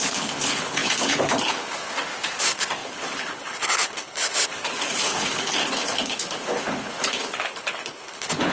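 StavoLift elevator car travelling slowly upward, heard from inside the cab: a steady running hiss with scattered clicks and rattles. It dips quieter about three and a half seconds in and grows louder again near the end.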